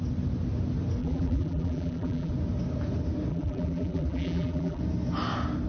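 A steady low rumbling hum with faint held tones, and a brief soft hiss about five seconds in.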